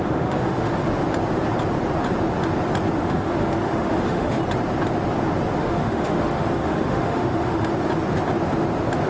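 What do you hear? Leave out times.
Steady in-flight cabin noise of a Boeing 787-8, heard from inside at a window seat: the drone of its Rolls-Royce Trent 1000 turbofan mixed with the rush of airflow over the fuselage, with a steady two-note hum.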